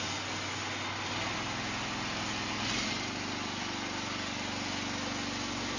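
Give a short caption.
Norwood LumberMate LM30 portable band sawmill running, its small gas engine driving the band blade as the saw head moves along a log through a cut.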